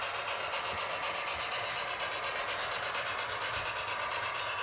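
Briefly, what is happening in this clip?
HO scale Union Pacific model train running along the layout track: a steady rushing rumble with a quick, even ripple.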